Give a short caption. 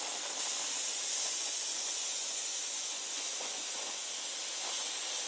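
Plasma cutter cutting a circle out of sheet metal: a loud steady hiss of the arc and air jet.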